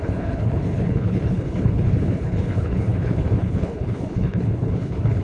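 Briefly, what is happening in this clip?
Several race car engines idling together on the grid, a steady low rumble with wind buffeting the microphone.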